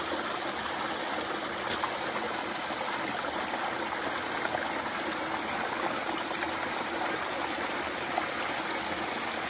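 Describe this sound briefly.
River water flowing steadily.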